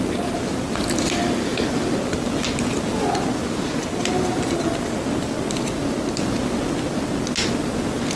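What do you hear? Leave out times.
Scattered sharp clicks and taps of hard plastic Transformers figure parts being folded and handled, a few much louder than the rest, over faint room tone.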